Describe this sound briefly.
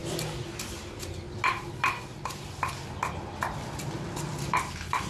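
Kitchen knife cutting on a thick wooden chopping block.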